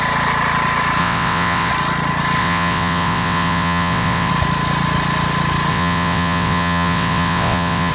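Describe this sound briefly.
Wheel Horse garden tractor's engine running steadily.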